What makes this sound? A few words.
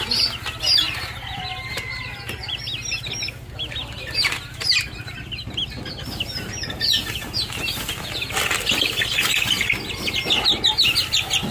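chicks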